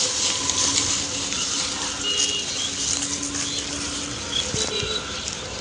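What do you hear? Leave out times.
Plastic bags and dry litter on a rubbish dump rustling and crackling continuously as pigs root through them.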